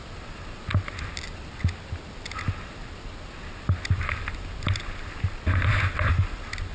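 Skis running through snow on a downhill run, close to a camera worn by the skier: short bursts of snow hiss during turns, with irregular sharp knocks and thumps from the skier's movement, the busiest stretch about five and a half seconds in.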